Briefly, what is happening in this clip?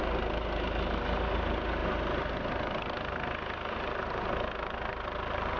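ADAC rescue helicopter approaching to land: its rotor and turbine give a steady, loud running noise.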